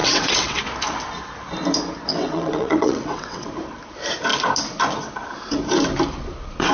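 Hands working wire connectors at the magnetron terminals inside an opened microwave oven: irregular clicks, scrapes and rubbing of metal terminals, wires and the sheet-metal chassis.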